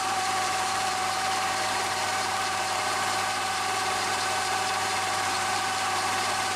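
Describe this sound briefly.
Chinese mini lathe running steadily on power feed, its motor and feed gears giving a constant whine, while a carbide insert tool takes a turning cut along a thin mild steel spindle held between centres.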